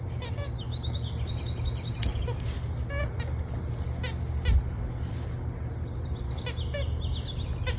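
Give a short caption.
Soccer-ball squeaky dog toy squeaking again and again as a dog chews it: many short squeaks and two longer wavering squeals.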